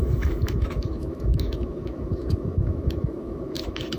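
Paper pieces being handled and pressed onto a card on a tabletop: light scattered clicks and paper ticks with a few soft low thumps, the firmest about one and a half seconds in.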